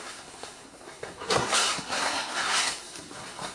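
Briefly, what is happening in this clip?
Cardboard box being folded and handled.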